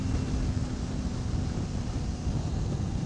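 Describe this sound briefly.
Yamaha YZF600R inline-four engine running at road speed.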